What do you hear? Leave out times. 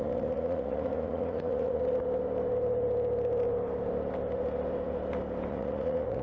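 Onboard sound of a KTM 890 Adventure ridden at speed on tarmac: its parallel-twin engine running steadily under a constant hum.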